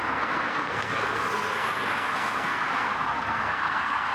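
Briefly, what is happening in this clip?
Airliner engines running at taxi power, from a Delta Airbus A330 twin-jet and an ATR 72 turboprop: a steady rushing noise that slowly swells and eases.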